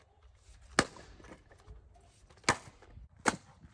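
Axe splitting firewood rounds: three sharp whacks of the blade into the wood, the second and third less than a second apart, with light knocks of split pieces between.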